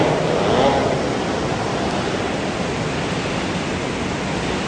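Steady, even outdoor hiss, a broad rushing noise such as wind or distant running water. A wavering pitched sound fades out about a second in.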